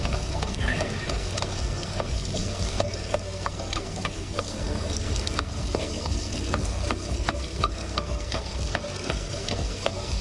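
Sliced onion and garlic sizzling in oil in a metal pot while a metal spoon stirs them, scraping and clicking against the pot many times, over a steady low hum.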